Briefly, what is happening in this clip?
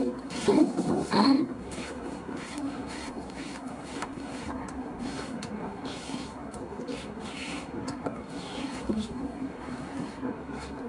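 A stone roller being worked back and forth on a flat grinding stone, crushing a wet coconut-and-spice paste.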